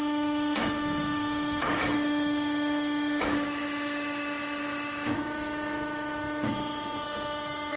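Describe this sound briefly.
Electro-hydraulic pump unit driving a field-hospital container's hydraulic legs, running with a steady hum and several sharp clicks as the legs move.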